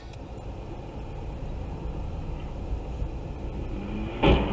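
Car engine and road noise heard from inside the cabin, slowly getting louder, then a sudden loud bang near the end.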